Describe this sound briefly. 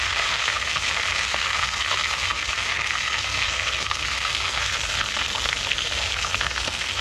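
Hot oil bubbling and crackling steadily as a split テンス (razorfish) deep-fries unbattered in a wok.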